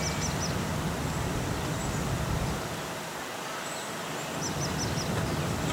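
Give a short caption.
Outdoor ambience.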